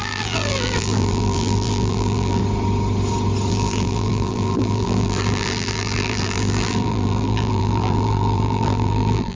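Airbrush spraying with a steady hiss, the small airbrush compressor humming underneath. The airbrush is being flushed through to clean it. The spraying stops about six and a half seconds in, and the compressor cuts out near the end.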